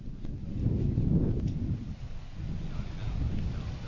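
Wind buffeting the microphone outdoors: a loud, uneven low rumble, with a couple of faint clicks.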